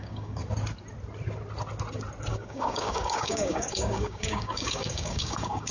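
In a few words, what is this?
dog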